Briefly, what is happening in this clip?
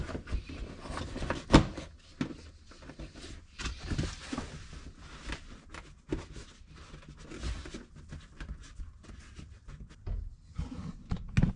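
Hands fitting a fabric storage bag between two UTV seats: rustling and scraping of the bag against the seats, with scattered knocks and clicks, two of them sharper and louder than the rest.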